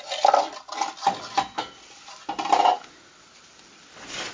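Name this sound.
ribbon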